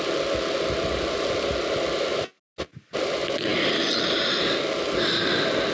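Steady hiss from the shared video's soundtrack, cut to dead silence for about half a second halfway through by a streaming dropout. Faint voice sounds come in during the second half.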